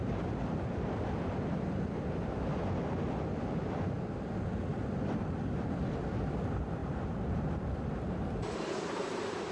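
Heavy storm surf breaking on a beach, with wind buffeting the microphone in a dense, steady rumble. Near the end it cuts off abruptly, leaving a faint steady hum and a thin high whine.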